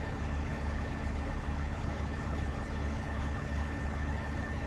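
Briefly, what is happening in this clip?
Diesel engine of a 46 m truck-mounted boom concrete pump running steadily while the hydraulic boom unfolds.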